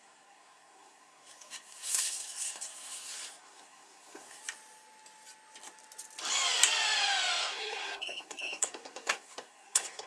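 Tennis racket main string being threaded through the frame's grommets and tensioned on a stringing machine: rubbing and a loud zipping stretch with a falling whine as the string is drawn through, then two short high tones, quick ticks and sharp clicks as the clamp is set.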